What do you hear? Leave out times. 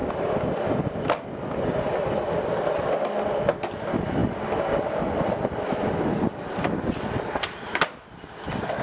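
Skateboard wheels rolling on concrete, a steady grinding rumble broken by several sharp clacks of the board popping and landing.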